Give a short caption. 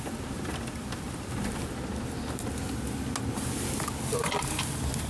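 Steady low rumble of a car on the move.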